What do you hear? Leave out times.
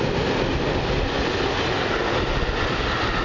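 Freight train wagons rolling past close by: a steady rumble and clatter of steel wheels on the rails, with a few sharp knocks along the way.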